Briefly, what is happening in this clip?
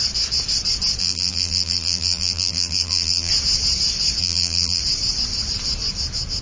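Cricket-like insect chirping.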